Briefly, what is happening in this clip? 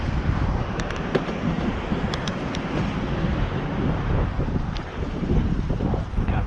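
Wind rushing over a bicycle-mounted action camera's microphone while riding, with steady road and tyre noise underneath.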